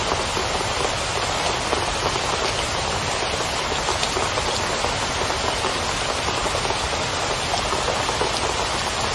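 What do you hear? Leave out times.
Steady rain falling, an even, unbroken patter of many drops with no let-up.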